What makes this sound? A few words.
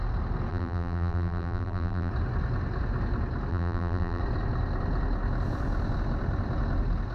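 truck engine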